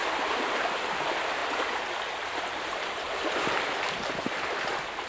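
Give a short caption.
Small waves washing against a rocky shoreline, with wind.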